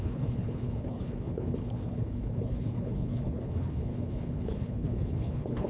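Dry-erase marker writing on a whiteboard: many short squeaks and scratches of the tip as words are written, over a steady low room hum.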